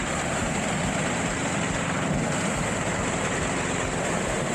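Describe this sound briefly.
Hot air balloon inflator fan driven by a small petrol engine, running steadily to blow cold air into the envelope, with a constant hiss of rushing air.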